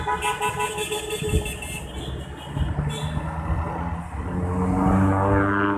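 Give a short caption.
Vehicle horns honking in a fast run of repeated beeps over motorcycle and traffic noise.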